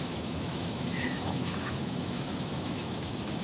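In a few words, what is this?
room tone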